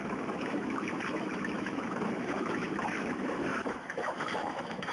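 Water lapping and splashing close to the microphone, with many small irregular clicks and crackles.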